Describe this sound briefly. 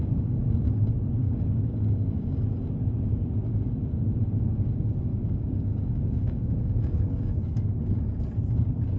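Car driving on a snow-covered road, heard from inside the cabin: a steady low rumble of engine and tyres.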